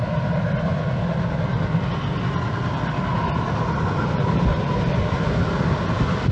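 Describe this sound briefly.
Steam locomotive approaching under power, its running sound growing steadily louder as it draws near.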